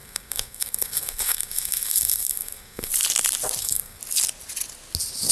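Potato-starch packing peanuts being squeezed and crushed by hand: sharp snaps just after the start and near half a second in, then irregular crackling crunches.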